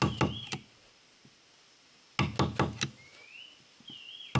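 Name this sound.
knocking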